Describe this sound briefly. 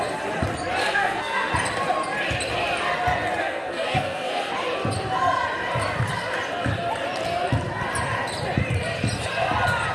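A basketball being dribbled on a hardwood gym floor, short repeated thuds under the murmur of a crowd in a large echoing gym.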